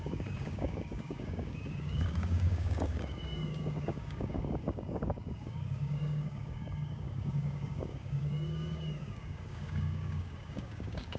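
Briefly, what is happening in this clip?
A 4x4's engine revs and labours off-road, surging and easing repeatedly. Scattered sharp knocks and clunks run through it, along with a wavering whine that rises and falls.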